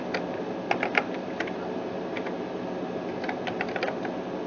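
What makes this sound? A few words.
computer keyboard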